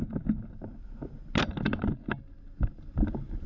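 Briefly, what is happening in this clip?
Handling noise from a camera on a shotgun barrel carried low through grass: steady rustling and rumble, with many irregular knocks and clicks.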